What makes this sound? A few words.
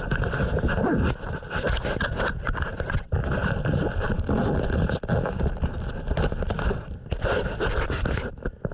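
footsteps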